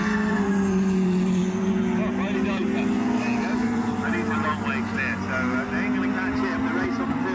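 Autograss racing car engines running hard at high revs, one car passing close by, its engine note held steady with a slight rise about one and a half seconds in.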